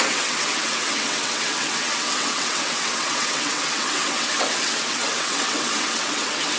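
Bath tap running into a bathtub, a steady rush of water filling the tub. A brief sharp sound at the very start.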